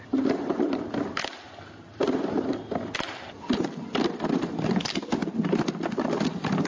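A group of children clapping and slapping their hands in a quick, uneven rhythm, with children's voices under the strikes.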